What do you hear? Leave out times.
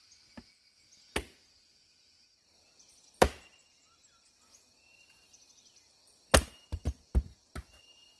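A hatchet chopping into a wooden log round: sharp wooden strikes at irregular intervals, some in quick clusters of three or four.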